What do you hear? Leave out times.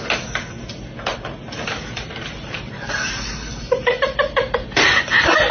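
Hard plastic knocking and clattering of a ring-shaped ball-track cat toy, stuck around a cat's neck, bumping on a wooden floor.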